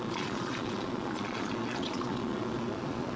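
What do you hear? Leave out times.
Liquid yeast being poured from its container into a stainless steel fermenter of cooled wort, a steady pouring and trickling.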